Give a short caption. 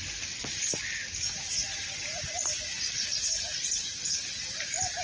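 Birds chirping in open countryside: short high chirps keep repeating.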